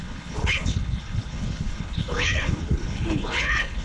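Kitten meowing three times: a short call about half a second in, then two longer meows that rise and fall in pitch near the end.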